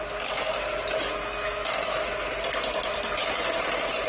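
Electric hand mixer running steadily, its beaters whisking red velvet cake batter in a stainless steel bowl, with a steady motor whir that swells and eases as the beaters move through the batter.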